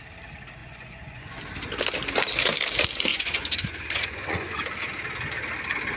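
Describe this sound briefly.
Tractor engine running as it hauls a loaded trolley.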